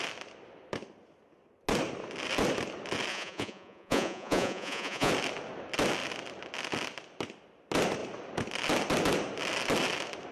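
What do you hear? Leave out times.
A 99-shot, 1-inch fireworks cake firing. It opens with a few shots trailing falling whistles.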